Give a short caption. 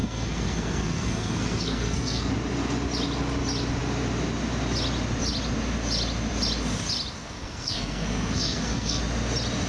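Garbage truck engine running in the street.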